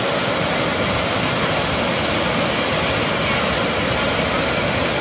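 Steady rushing of the Kravica waterfalls, many cascades of the Trebižat River pouring into a pool, an even noise with no breaks.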